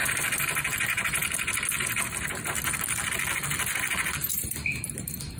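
A coin scratching the coating off a scratch-off lottery ticket: rapid, fine scraping strokes that stop about four and a half seconds in.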